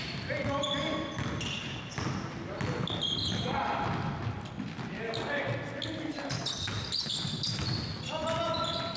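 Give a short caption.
A basketball bouncing on a hardwood gym floor during play, among players' voices calling out, with the echo of a large hall.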